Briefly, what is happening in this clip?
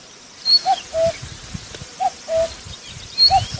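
A bird repeating a low two-note call.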